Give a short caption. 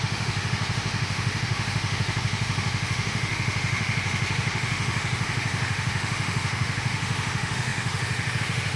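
Small 7 hp engine on a portable milking machine, running steadily at an even speed to drive the vacuum pump.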